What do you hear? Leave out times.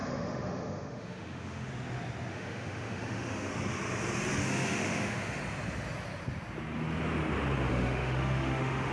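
City buses moving close by, their engines running and swelling as they pass.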